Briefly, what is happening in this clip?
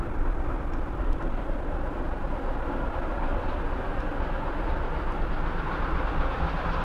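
Steam locomotive 58 311, a German class 58 three-cylinder 2-10-0 freight engine, hauling a train and coming closer.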